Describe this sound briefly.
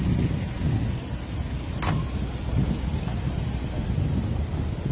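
Wind buffeting the microphone outdoors, an uneven low rumble in gusts.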